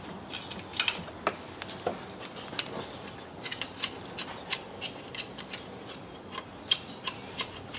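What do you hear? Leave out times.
Hand ratchet with an 8 mm socket clicking in irregular short runs as small bolts are turned out of an engine plate.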